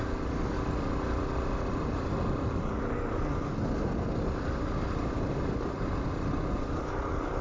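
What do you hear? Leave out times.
A 2022 Kawasaki KLR 650's single-cylinder engine running steadily under way through a Lexx slip-on exhaust, with wind rushing over the microphone.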